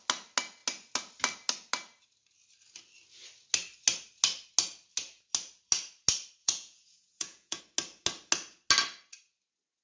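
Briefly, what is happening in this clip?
Hand hammer striking hot steel on an anvil, rolling the hinge barrel of a forged skillet handle around a quarter-inch drift.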